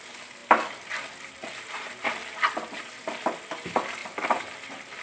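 Masala gravy sizzling in oil in a nonstick pan while a spatula stirs in turmeric powder, about a dozen short, irregular scrapes over a soft, steady sizzle. The masala is frying until the oil separates out.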